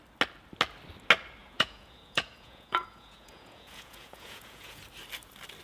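Six sharp chopping knocks on wood, about half a second apart, followed by lighter scattered clicks and scrapes.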